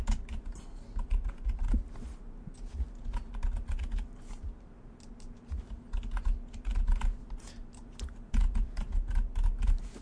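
Typing on a computer keyboard: a run of quick keystrokes in irregular bursts, over a steady low hum.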